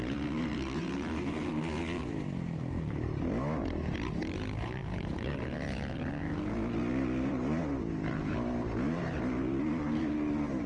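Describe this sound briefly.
Off-road motorcycle engine running, its pitch rising and falling continuously as the throttle opens and closes.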